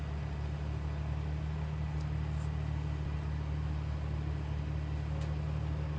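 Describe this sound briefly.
Steady low mechanical hum with no change in pitch or level, and a few faint light clicks.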